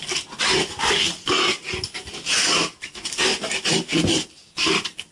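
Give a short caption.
A Rottweiler chewing and gnawing a black rubber Goughnuts Maxx ring toy.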